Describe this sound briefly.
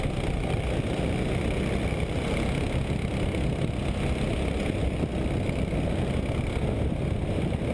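Racing kart's engine running continuously at race speed, heard from on board the kart, with a dense rush of wind and road noise.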